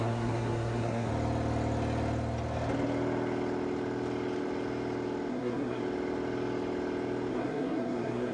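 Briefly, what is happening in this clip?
Air compressor running steadily.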